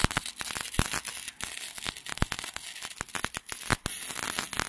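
Gasless flux-cored MIG welding arc from a Taiwan Power MIG200i inverter welder, crackling and spitting irregularly as the wire feeds into the weld, with sharper pops scattered through it.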